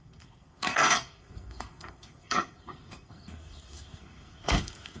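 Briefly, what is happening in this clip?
Knife and wooden cutting board being handled on a wooden table.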